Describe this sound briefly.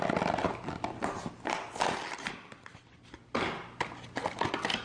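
Clear plastic blister bubble of an action-figure card pack crinkling, with irregular sharp clicks and snaps, as it is prised off the cardboard card back and handled.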